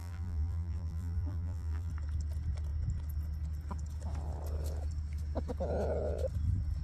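Chickens pecking at scratch grain on gravelly ground: a run of small sharp pecking clicks, with two short soft noisy sounds from the birds about four and five and a half seconds in, over a steady low rumble.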